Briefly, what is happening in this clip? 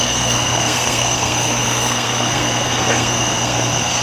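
A chorus of night insects keeps up a steady high continuous trilling, with a constant low hum underneath.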